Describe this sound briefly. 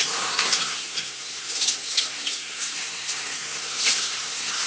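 Water running from a handheld shower head and splashing in a bathtub: a steady hiss of water broken by many irregular splashes.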